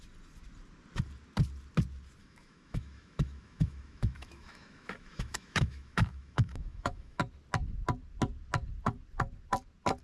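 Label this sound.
hatchet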